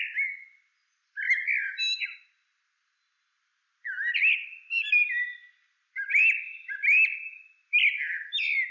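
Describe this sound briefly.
Northern mockingbird singing.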